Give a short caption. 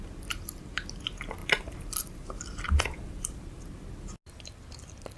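Close-miked ASMR mouth sounds.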